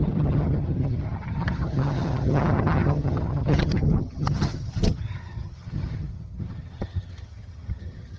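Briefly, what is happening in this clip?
Wind buffeting an action camera's microphone as a skier descends a steep snow slope, with the hiss of skis on snow.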